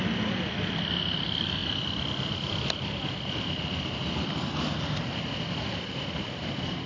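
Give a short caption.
Steady engine and road rumble of slow-moving parade vehicles.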